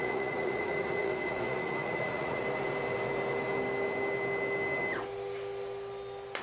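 Desktop CNC router running: a steady machine whine over a low hum, with a high steady tone that falls away and stops about four and a half seconds in, leaving the hum and a quieter noise.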